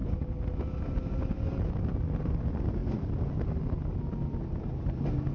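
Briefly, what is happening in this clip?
Cobra-style race car's engine running hard at speed, heard from the open cockpit with wind noise on the microphone.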